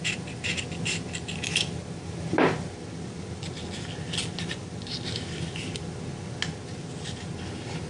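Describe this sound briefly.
Small scissors snipping the leathery shells of ball python eggs, with fingers scratching over the shells.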